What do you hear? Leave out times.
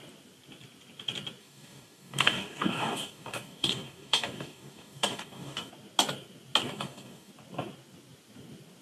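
Someone typing on a computer keyboard: irregular keystroke clicks in scattered short runs.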